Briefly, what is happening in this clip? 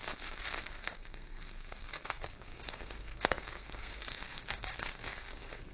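Plastic bubble wrap crinkling and crackling in irregular bursts as it is handled and cut open with scissors.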